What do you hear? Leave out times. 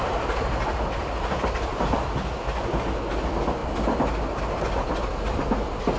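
Narrow-gauge railway carriage running along the track: a steady rumble and clatter of wheels on rails, heard from an open-sided carriage.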